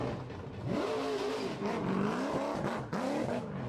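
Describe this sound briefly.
NASCAR stock cars' V8 engines being blipped and revved at low speed through a U-turn, the pitch rising and falling again and again, with one car following another.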